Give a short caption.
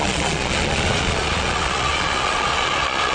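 Class 52 two-cylinder 2-10-0 steam locomotive 52 8177 passing at speed with a train of coaches.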